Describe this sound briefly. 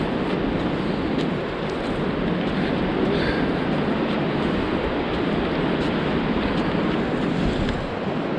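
Steady wind rushing over the microphone on an open beach, a constant even roar with no breaks.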